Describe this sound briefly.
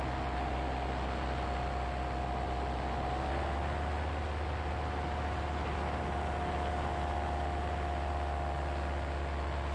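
A paramotor's engine and propeller drone steadily in flight.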